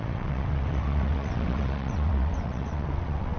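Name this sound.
wood stove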